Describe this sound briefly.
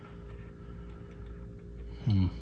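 Light metallic clicks and taps of small steel washers and a nut being handled and threaded by hand onto a ball joint stud, over a steady low hum.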